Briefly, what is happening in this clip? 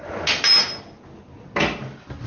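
Metal faucet mounting hardware clinking against the stainless faucet body as it is handled.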